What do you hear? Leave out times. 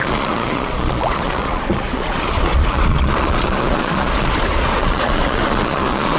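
Small sea waves washing and splashing against a rocky shoreline, with wind noise on the microphone: a steady wash of water broken by a few brief splashes.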